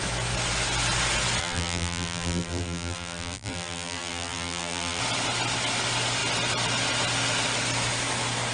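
New Goodman 2.5-ton heat pump outdoor unit running in cooling mode: a steady compressor hum under the rush of the condenser fan. The sound drops out for an instant about three and a half seconds in.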